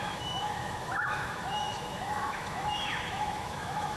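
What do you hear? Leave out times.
Rainforest wildlife calling.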